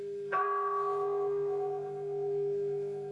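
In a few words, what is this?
bowl bell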